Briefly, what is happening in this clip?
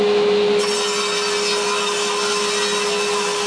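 A table saw's motor hums steadily.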